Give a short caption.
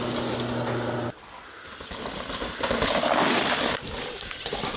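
Mountain bike riding a dirt trail.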